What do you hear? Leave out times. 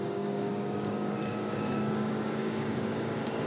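A Mini Cooper S R53's supercharged 1.6-litre four-cylinder engine pulling under hard acceleration at high speed, heard from inside the cabin. Its steady note climbs slowly in pitch.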